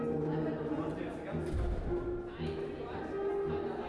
Schwäbisch Gmünd, Deutschland - Central Hall of Gmuend Tech University at noon
Central of Gmuend Tech University at noon, promotional event for first semester party
Schwäbisch Gmünd, Germany, 12 May 2014